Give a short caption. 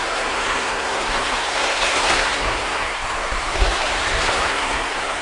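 Gentle sea waves washing on a beach.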